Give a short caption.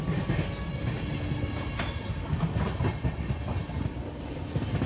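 Express passenger train running on the rails with a steady rumble, its wheels clicking over rail joints now and then.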